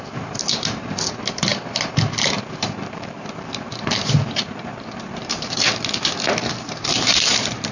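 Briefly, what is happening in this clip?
Clear plastic shrink-wrap being torn and peeled off a phone's cardboard retail box, crinkling in a string of short crackles.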